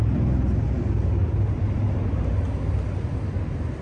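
Low, steady rumble of road traffic crossing the concrete bridge overhead, easing off near the end.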